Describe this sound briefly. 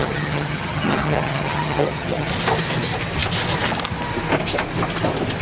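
A fishing boat's engine running steadily, with wind and water noise and scattered short clicks.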